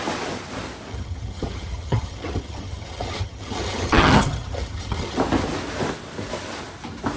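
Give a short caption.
Sheet-covered crib mattress being set down into a crib: rustling and handling noise.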